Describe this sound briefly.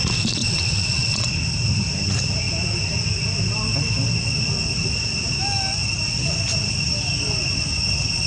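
Insect chorus: a steady, unbroken high-pitched drone.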